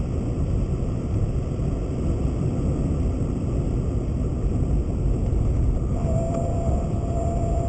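Car driving on an open road, heard from inside the cabin: a steady low rumble of engine and tyres. About two-thirds of the way in, a steady thin whine joins it.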